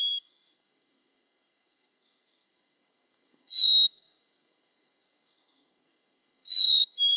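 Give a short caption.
Black-capped chickadee calling.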